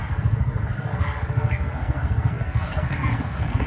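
Motorcycle engines idling close by with a steady low rumble.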